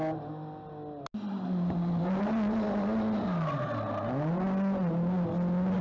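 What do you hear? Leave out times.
Rally car engines running hard through a corner. The first climbs steadily in pitch.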